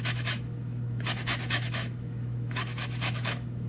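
Sweet orange peel rasped against a flat stainless-steel hand grater, zesting the orange. The quick scraping strokes come in short runs, about three runs with brief pauses between.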